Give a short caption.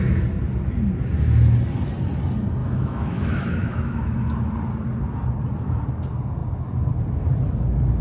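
Diesel semi-trucks on a highway, engine and tyre noise swelling and fading as trucks pass a few times.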